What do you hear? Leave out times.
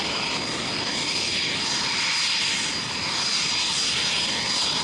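Fixed-wing aircraft engine running steadily at close range, a continuous rushing noise with a high, steady whine over it.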